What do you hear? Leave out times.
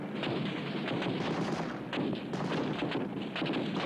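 Sustained automatic rifle fire: many rapid shots overlapping, with no real break.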